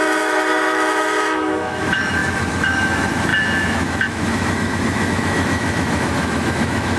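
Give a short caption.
Multi-chime air horn of a departing Norfolk Southern freight train's GE Dash 9-40CW lead locomotive sounding the grade-crossing signal: long, long, short, long. After it, the train's steady running rumble builds as cars roll past.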